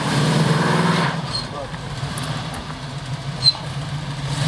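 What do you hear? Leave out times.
Classic Dodge Challenger engine revved hard during a burnout, in two long bursts.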